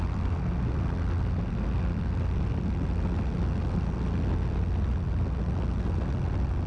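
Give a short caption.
Light aircraft's propeller engine running steadily in flight, close to the camera under the wing.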